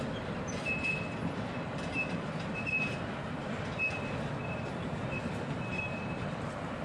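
Freight train cars rolling past with a steady rumble on the rails, broken by short, high wheel squeals that come and go at irregular intervals.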